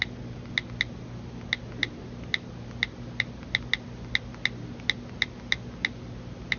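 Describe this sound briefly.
iPhone on-screen keyboard key clicks as a short message is typed.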